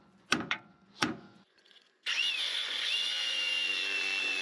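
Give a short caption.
Hammer blows on a rusted steel pitman arm, each strike ringing, in two runs: five strikes.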